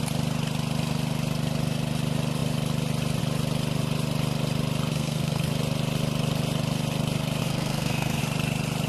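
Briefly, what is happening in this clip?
Small engine-driven water pump running steadily at a constant speed, pumping water out of the pond through its hose.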